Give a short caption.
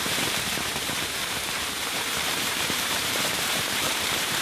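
Mulberry tree branches shaken hard: a rapid pattering and rustling of leaves, with ripe mulberries raining down onto a plastic sheet spread beneath.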